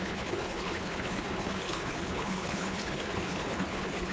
Recorded with a pair of DPA 4060s into an H6 Handy Recorder